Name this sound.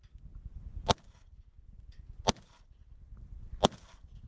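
pistol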